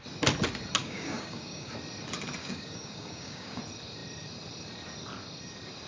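Crickets chirping steadily in the night air. In the first second there are a few knocks and scuffs of a body crawling on a hard floor.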